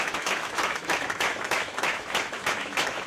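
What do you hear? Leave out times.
Audience applauding steadily.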